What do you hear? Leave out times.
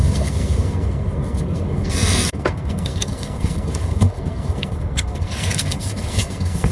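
Scattered small clicks, taps and rubbing as gloved hands handle iPhone 11 Pro Max housing and internal parts, over a low steady hum.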